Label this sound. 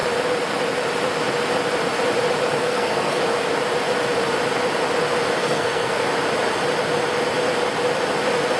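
propane torch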